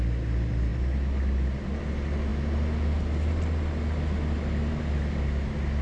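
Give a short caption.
An off-road vehicle's engine running steadily at low revs, its pitch shifting a few times as it drives a rough track.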